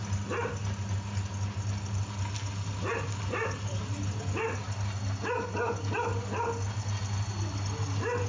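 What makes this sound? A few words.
meat grinder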